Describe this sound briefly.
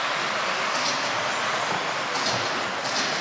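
Several 1/10-scale electric 2WD modified buggies racing on an indoor carpet track: a steady, dense mix of motor whine and tyre noise, with occasional short clicks.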